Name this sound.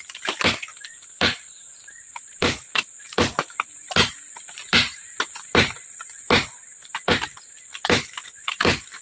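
machete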